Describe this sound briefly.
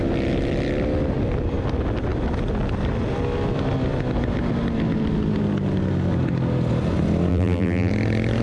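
Supermoto motorcycle engine running hard on a track, its revs climbing and dropping again and again through acceleration, braking and gear changes.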